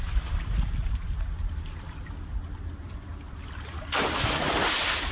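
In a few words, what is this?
crocodile splashing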